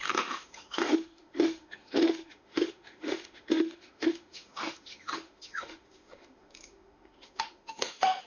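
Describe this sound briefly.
Clear hard ice being bitten and chewed.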